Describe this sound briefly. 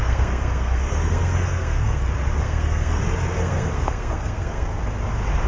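Low steady rumble of an aircraft tow tractor's engine pulling a jet slowly across the ramp.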